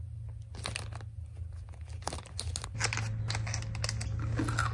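Foil-lined snack pouch crinkling and rustling as a hand reaches into it for chocolate-coated chickpeas. There are sharp crackles about a second in and a few more around two and a half seconds, then a denser crackle toward the end.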